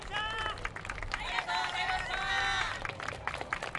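A team of dancers shouting together in unison, a short call and then a longer one, as they finish and bow. Scattered sharp claps run underneath.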